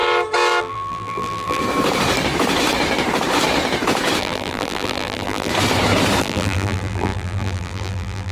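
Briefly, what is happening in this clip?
New Mexico Rail Runner Express commuter train passing close by.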